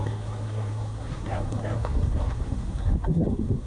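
Hoofbeats of a Mangalarga Marchador colt gaiting in the marcha picada on a dirt arena: a run of soft, irregular thuds that grow louder in the second half. A steady low hum underlies the first half.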